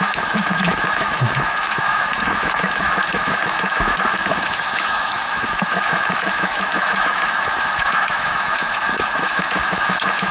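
Underwater ambience heard through a waterproof camera housing: a faint steady hum with many scattered small clicks and crackles.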